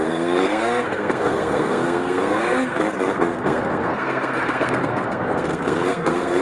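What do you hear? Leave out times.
Yamaha Blaster ATV's two-stroke single-cylinder engine running as it is ridden, its pitch rising and falling with the throttle.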